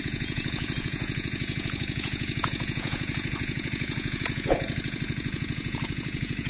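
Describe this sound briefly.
Water splashing and dripping as a plastic basket of stinging catfish is handled and rinsed in shallow water.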